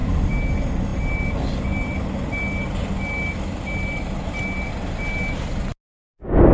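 Flatbed tow truck backing up: its reversing alarm beeping steadily, just under twice a second, over the low running of its engine. Near the end the sound cuts off and two short, loud swells of noise follow.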